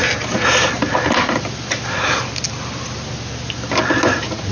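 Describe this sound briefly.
Small screwdriver driving screws into a plastic housing: a few scattered light clicks.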